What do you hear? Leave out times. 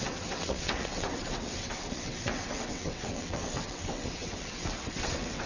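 A felt whiteboard eraser rubbing over a whiteboard, a continuous scrubbing as it wipes off marker writing.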